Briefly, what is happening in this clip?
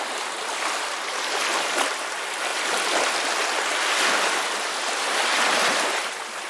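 Calm ocean waves washing on a shore.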